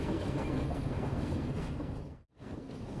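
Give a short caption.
Moving passenger train heard from on board: the steady rumble and clatter of carriage wheels running on the rails.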